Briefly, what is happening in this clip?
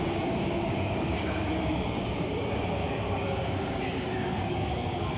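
Osaka Metro subway train running alongside the platform.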